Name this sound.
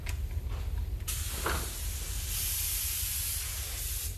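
spray gun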